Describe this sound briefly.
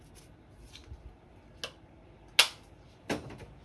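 Kitchen scissors cutting a fried breaded pork cutlet into strips.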